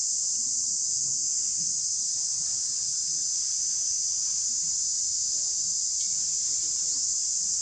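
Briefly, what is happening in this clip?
Steady, high-pitched drone of an insect chorus, dense and unbroken.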